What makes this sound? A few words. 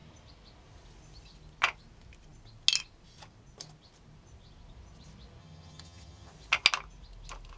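orgonite pucks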